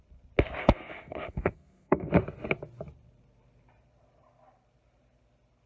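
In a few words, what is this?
cooking pot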